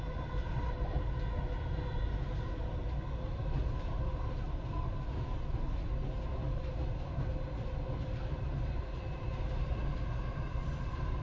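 Dubai Metro train running on its elevated line, heard inside the carriage: a steady low rumble with a faint steady electric whine over it. Near the end a two-note chime steps down in pitch, the signal that comes before an onboard next-station announcement.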